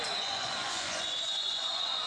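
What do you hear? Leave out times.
Indoor basketball gym ambience in a large sports hall: many voices chattering at once, basketballs bouncing, and high squeaks that come and go.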